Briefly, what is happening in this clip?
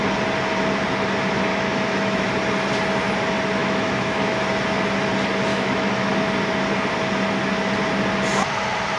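Steady hum of an E6 series Shinkansen car's air conditioning and onboard equipment inside the passenger cabin while the train stands still, with a low and a higher steady tone.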